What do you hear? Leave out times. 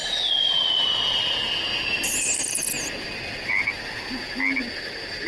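Nature ambience of frogs croaking, a dense chorus of short low croaks mixed with quick high chirps, over steady high-pitched tones.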